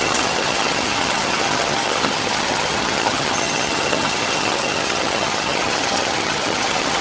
from/behind window, Mladinska, Maribor, Slovenia - rain last night
30 May 2015